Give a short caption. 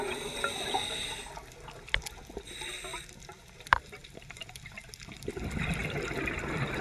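Scuba diver breathing through a regulator underwater.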